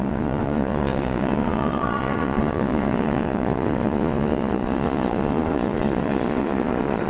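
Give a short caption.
R68/R68A subway train running into an underground station.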